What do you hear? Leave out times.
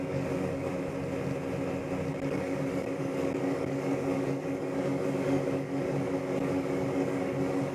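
Motorboat engine running steadily at speed with a droning tone that wavers slightly, over the rush of water churned up in the wake.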